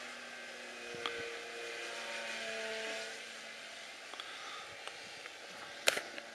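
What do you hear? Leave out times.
Electric motor and propeller of a radio-controlled Yak 54 aerobatic plane whining overhead, its pitch rising and falling as it flies.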